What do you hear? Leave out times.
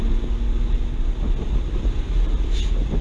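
BMW 335i's twin-turbo N54 straight-six heard from inside the cabin on track, revs climbing under acceleration and dropping back several times, over a heavy steady rumble of road and wind noise. Three brief sharp sounds cut through it.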